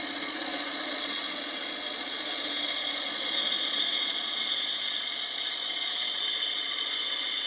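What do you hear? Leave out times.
A turning gouge cutting a spinning manzanita burl on a wood lathe.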